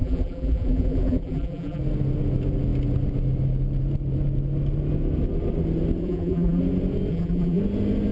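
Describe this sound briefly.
Turbocharged Nissan Bluebird race car's engine heard from inside the cabin at speed, over heavy road and wind noise.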